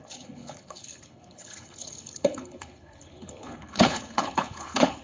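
Water tipped from a plastic mug over a wet dog being rinsed, splashing and running onto a concrete floor in a few short splashes, the loudest ones from about four to five seconds in.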